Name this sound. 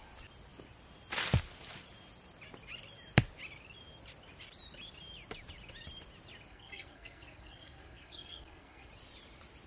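machete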